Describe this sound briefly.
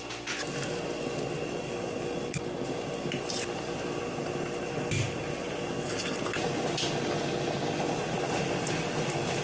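Pot of budae-jjigae being put together.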